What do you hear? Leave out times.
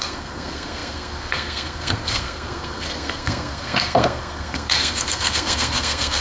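A rag and a small stick rubbing and scraping against walnut while wiping wet glue squeeze-out from a clamped joint.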